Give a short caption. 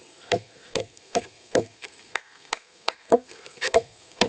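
Wooden baton striking the spine of a thin knife to split a cedar round.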